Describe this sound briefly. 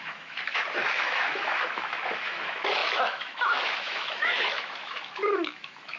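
Water splashing and sloshing as two people move about chest-deep in a lake.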